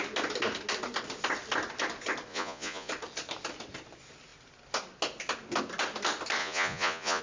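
A few people clapping hands, separate quick claps several a second. The clapping fades out about three seconds in, stops briefly, then starts again at full strength.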